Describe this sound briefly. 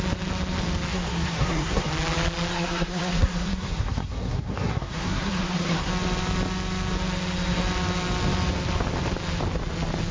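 DJI F550 hexacopter's electric motors and propellers buzzing in flight, picked up by its onboard camera: a steady pitched drone whose pitch wavers slightly as the throttle changes.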